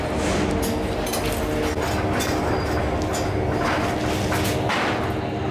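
Steady hum and rumble of metalworking machinery, broken four times by short bursts of harsher metallic noise.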